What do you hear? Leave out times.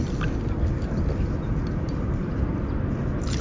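A small fish splashing at the water's surface while it is held in fishing pliers.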